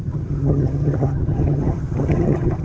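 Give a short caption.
Mountain bike riding down a dirt trail, heard through the wind buffeting an action-camera microphone: tyre roar and bike rattles under a steady rush of wind.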